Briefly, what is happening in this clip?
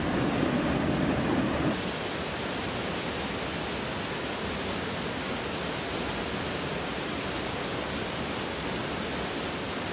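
Steady rush of a river waterfall, water pouring over rocks.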